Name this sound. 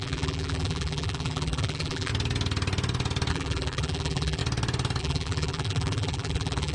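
boat engine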